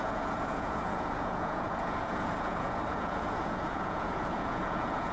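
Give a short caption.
Steady motor-vehicle engine and road noise, an even unbroken rumble with a faint steady whine.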